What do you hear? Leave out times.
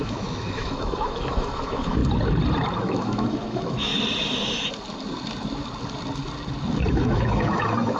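A scuba diver breathing through a regulator underwater.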